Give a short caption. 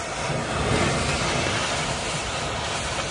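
A large mass of safety matches burning together in tall flames: a steady rushing noise of fire.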